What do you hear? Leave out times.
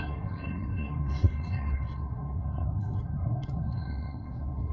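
CSX freight train rumbling through a grade crossing.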